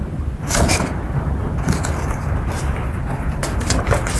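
A few faint clicks and rustles from a hardcover picture book being held and handled, over a low room hum.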